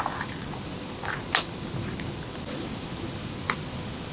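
A few faint, sharp clicks over a quiet background, the loudest about a second in and a smaller one near the end.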